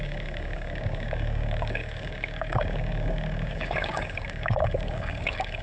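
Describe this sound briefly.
Underwater sound heard through a camera housing.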